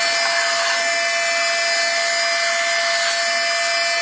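Small handheld vacuum cleaner running steadily, its motor giving a constant whine over an airy hiss as it sucks dust out of an open PC case.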